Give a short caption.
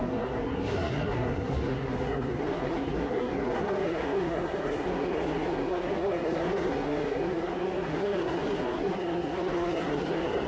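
R160A subway train arriving at a station platform.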